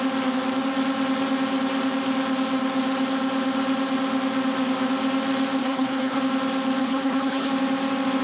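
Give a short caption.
Drone's electric motors and propellers humming steadily, as picked up by the camera carried on board.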